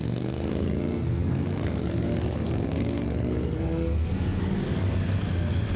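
Several motorcycles riding past one after another, their engines overlapping and rising and falling in pitch as each pulls away.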